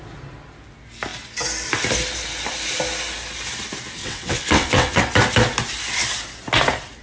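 Dry semolina poured from a packet into a stainless steel mixing bowl: a steady hissing pour with the packet rustling, then a quick run of about seven sharp taps against the bowl and one more tap near the end.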